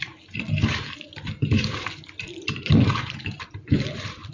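Wet squelching and squishing of a hand kneading raw rohu fish pieces with chopped onion, spices and mustard oil in a steel bowl, in irregular strokes. One sharper knock about three seconds in is the loudest sound.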